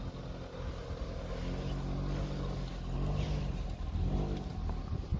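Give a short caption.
2002 Nissan March's 1.4-litre four-cylinder engine revving as the car pulls across soft grass.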